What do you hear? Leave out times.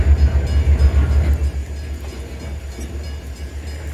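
Freight train of empty centerbeam lumber flatcars rolling past, its steel wheels rumbling on the rails.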